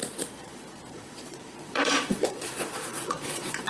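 A cardboard shipping box being cut open and unpacked by hand: faint scraping and clicks, a sharp clack about halfway through, then cardboard rustling and small knocks as the flaps are pulled open.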